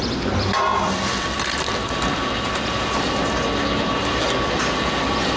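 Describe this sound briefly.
Posch PackFix firewood packing machine starting up and running, wrapping stretch film around the bin of firewood.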